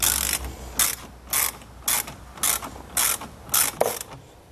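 Hand socket ratchet driving a 10 mm nut down onto a car battery terminal post: short runs of ratchet clicks with each back-swing, about two a second.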